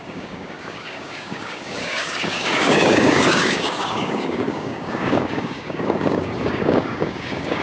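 Radio-controlled model airplane flying past close, its propeller noise swelling to a peak about three seconds in, then falling in pitch and fading as it goes by. Gusts of wind buffet the microphone through the second half.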